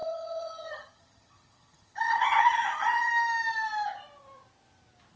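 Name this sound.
rooster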